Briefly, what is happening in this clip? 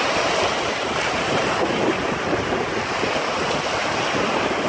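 Small ocean waves breaking and washing up over a sandy shore in a steady, continuous wash, with wind buffeting the microphone.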